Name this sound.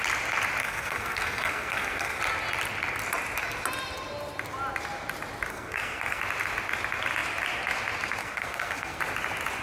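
table tennis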